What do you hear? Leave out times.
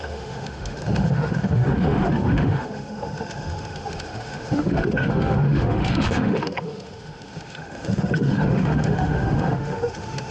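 Scuba diver breathing through a regulator underwater.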